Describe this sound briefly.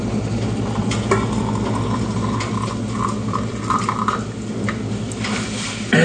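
Water poured faintly from a stainless stovetop kettle into a small glass jar, over a steady low hum.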